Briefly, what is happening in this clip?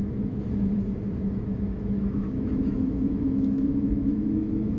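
Steady cabin rumble of an Airbus A220-300 from a front window seat: the drone of its Pratt & Whitney PW1500G geared turbofan engines mixed with airflow noise, holding even throughout.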